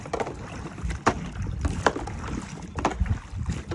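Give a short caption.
Hands stirring and rinsing cut cardoon stalks in a plastic basin of water: sloshing and splashing, with scattered knocks of the stalks against the basin. Wind rumbles on the microphone underneath.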